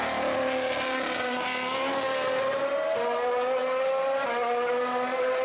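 Formula 1 car's turbocharged V6 engine at high revs, pulling away with its pitch climbing and dropping back at quick upshifts about halfway through, again a little later and near the end. A hiss of tyres on the wet track runs underneath.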